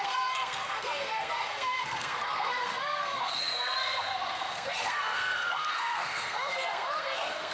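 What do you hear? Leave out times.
Basketball game sound in a large echoing gym: many voices talking and calling out over each other, with basketballs bouncing on the hardwood.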